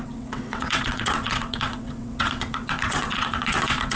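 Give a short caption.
Fast typing on a Keychron K2V2 mechanical keyboard: a dense patter of keystroke clacks.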